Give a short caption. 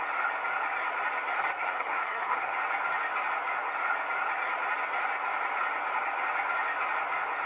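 Zimo ZS47A sound decoder in a model Class 47 diesel locomotive playing the Class 47's Sulzer diesel engine sound through its small bass-reflex speakers, idling steadily with the locomotive at a standstill. The sound is even throughout and has little bass.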